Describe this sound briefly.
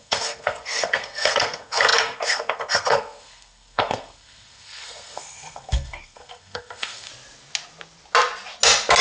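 Clicks, knocks and clatters of a Hoover 402 vacuum cleaner's parts being handled with the motor not running: the hose fitting being taken off and the metal wand moved and set down.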